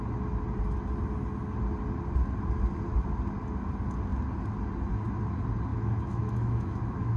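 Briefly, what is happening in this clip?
Cabin sound of a Boeing 737 MAX 9 taxiing on CFM LEAP-1B turbofans at low power: a steady low rumble with a faint engine whine.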